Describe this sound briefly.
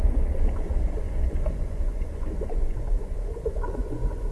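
Low, steady rumbling ambient soundscape with scattered faint clicks and creaks.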